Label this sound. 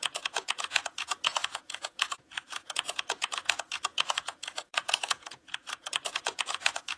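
computer keyboard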